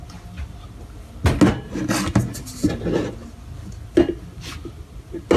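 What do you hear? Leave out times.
A stainless steel stand-mixer bowl being handled and set down: several sharp knocks and clinks after a quiet start.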